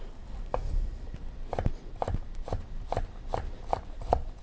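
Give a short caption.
Kitchen knife chopping carrots on a wooden cutting board.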